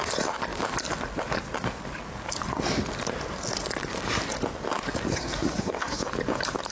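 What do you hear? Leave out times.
Close-miked eating: meat being torn and bitten off a braised chicken drumstick and chewed, with a continuous patter of small wet mouth clicks.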